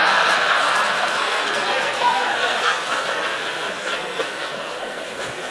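Live audience laughing, loud at first and dying away gradually over several seconds.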